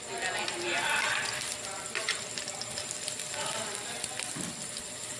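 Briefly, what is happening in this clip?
Garlic sizzling as it fries in hot oil in an aluminium pot.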